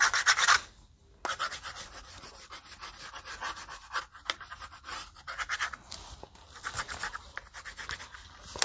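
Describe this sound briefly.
Colored pencil scribbling fast back and forth on paper over a clipboard, shading in a large area.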